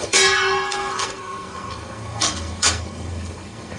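Stainless steel pot struck by a metal spatula: one sharp clang about a third of a second in rings on for over a second, followed by three lighter metal clinks.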